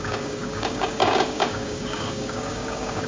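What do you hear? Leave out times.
A door slowly opening: faint creaking with scattered small mechanical clicks over a faint steady hum.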